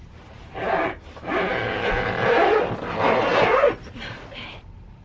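A woman grunting and groaning with effort as she forces an overstuffed suitcase shut and pulls its zipper, with the rustle of the packed bag under her hands. A short strained burst about half a second in, then a longer strained stretch lasting a couple of seconds.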